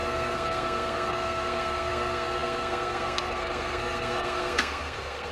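Hardinge HLV-H toolroom lathe running under power, a steady whine of several tones from its drive and gearing. About four and a half seconds in there is a sharp click, and the whine drops out and falls in pitch as the machine winds down.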